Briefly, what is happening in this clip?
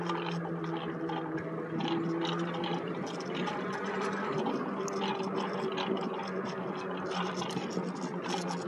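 Electric bike in motion: a steady low hum with a rush of tyre and wind noise, and small scattered clicks and knocks from the camera being held in the hand.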